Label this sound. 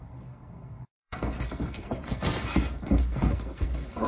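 cat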